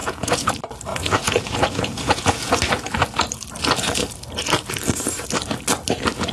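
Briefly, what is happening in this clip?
Close-miked biting and chewing of king crab: a dense run of small crunches, clicks and wet crackles.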